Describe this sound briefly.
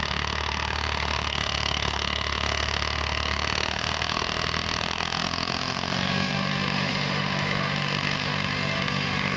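IMT 539 tractor's diesel engine running steadily under load while the tractor hauls firewood through snow. Its pitch shifts in a few steps as the engine speed changes.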